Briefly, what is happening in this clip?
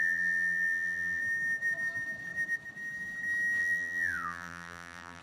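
Whistling played as a lure call for snakehead fish.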